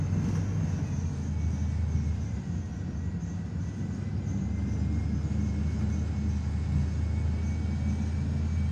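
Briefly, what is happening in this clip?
Volvo B290R city bus heard from inside the cabin: the engine runs low and steady while the bus waits in traffic.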